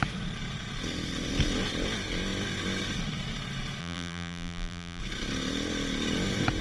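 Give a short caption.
Dirt bike engine running under load, its revs rising and falling again and again while riding, with occasional knocks and rattles from rough ground.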